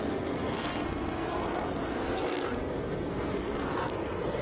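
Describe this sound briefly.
Engines of military display aircraft passing low overhead.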